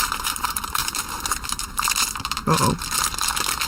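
A foil trading-card booster pack crinkling and tearing as it is ripped open by hand, a quick scatter of small crackles. The wrapper tears open unevenly.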